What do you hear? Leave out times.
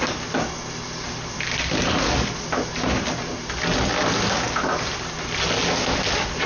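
Kitchen food-prep noises on a stainless-steel drainboard.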